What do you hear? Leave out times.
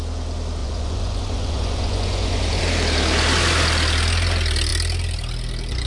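Ford 8N tractor's four-cylinder flathead engine running steadily with a deep drone, moving a pallet load on rear three-point forks.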